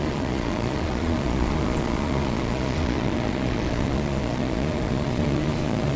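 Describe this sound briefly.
Diesel coach engines running as buses manoeuvre through a covered bus terminal: a steady low rumble under a wash of noise.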